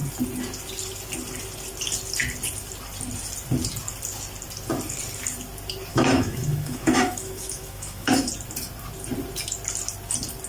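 A spatula stirring thick, wet chilli con carne in a frying pan. The stirring is faint and sloppy, with scattered knocks and scrapes against the pan; the loudest comes about six seconds in.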